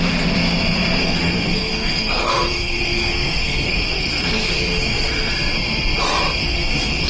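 Night insects chirring steadily at a high pitch, with low held tones shifting pitch underneath and two brief soft rustles about two and a half and six seconds in.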